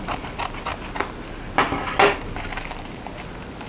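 Small scissors snipping through the end of a thin plastic mailing packet: a few light snips, the sharpest about two seconds in.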